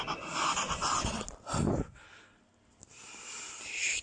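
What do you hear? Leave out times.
A woman panting and breathing hard right at a phone's microphone in uneven gasps.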